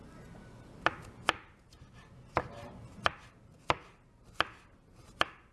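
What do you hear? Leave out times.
Kitchen knife slicing ginger into thin strips on a wooden cutting board: sharp knocks of the blade against the board. Two separate cuts come early.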